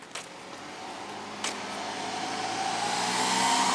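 A small white kei car drives past at close range, its engine hum and tyre noise swelling steadily as it approaches and is loudest near the end. A couple of footsteps click on the pavement early on.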